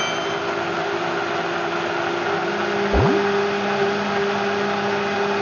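High-powered countertop blender running steadily, blending leafy greens and liquid into a green health drink. A short rising tone cuts in about halfway through.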